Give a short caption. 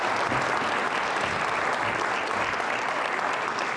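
An audience applauding.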